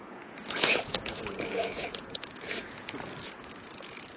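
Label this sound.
fishing reel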